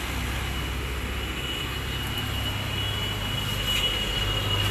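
Steady low hum of a running vehicle with a thin high-pitched whine over it through most of the stretch.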